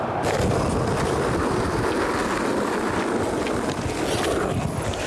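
Skateboard wheels rolling on pavement, a steady rolling noise that starts suddenly about half a second in.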